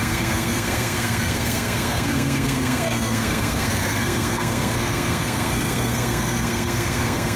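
Steady low rumble of a car in motion, heard from inside the cabin, with a constant low hum.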